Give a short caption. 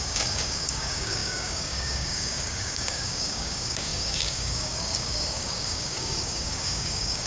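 Steady high-pitched chirring of insects. Now and then a faint tick or rustle as plastic mulch film is handled.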